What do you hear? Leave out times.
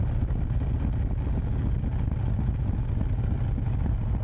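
Harley-Davidson Breakout's Milwaukee-Eight V-twin, fitted with an S&S 475 cam and a Vance & Hines exhaust with quiet baffles, running steadily with a deep low throb.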